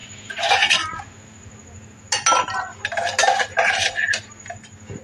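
Ice cubes dropped into two stemmed drinking glasses, clinking and knocking against the glass. There is a clink just after the start, and a busier run of knocks and brief ringing from about two seconds in.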